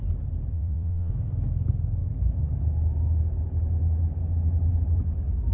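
A car in motion heard from inside the cabin: a steady low rumble of engine and road noise.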